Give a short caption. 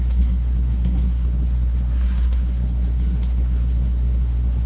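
A few faint, sharp clicks, mostly in quick pairs, over a steady low electrical hum.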